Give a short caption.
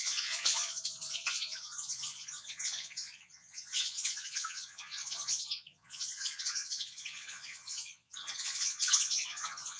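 Water from a plastic barrel tap splashing and trickling over a baby monkey and the hands washing it, dripping into a plastic basin.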